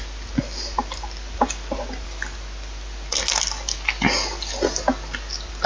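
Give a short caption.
Someone biting and chewing a Pringles Rice Fusion stacked crisp: quiet crunching.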